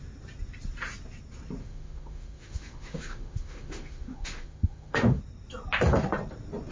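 Pool balls clacking: a few sharp clicks about four and a half, five and a half and six and a half seconds in, over a faint room background.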